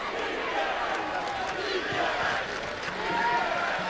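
Steady stadium crowd noise from a college football crowd, with faint, indistinct shouting voices in it.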